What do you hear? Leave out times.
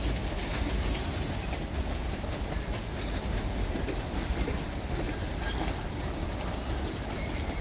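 Freight cars of a long mixed freight train (boxcars, covered hoppers and tank cars) rolling steadily past, their steel wheels giving a continuous low rumble on the rails with occasional clanks.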